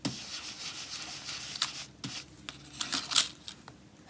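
Round ink-blending brush scrubbing ink through a plastic stencil onto card: a dry, bristly rubbing in short back-and-forth strokes, with a burst of harder strokes a little past three seconds in.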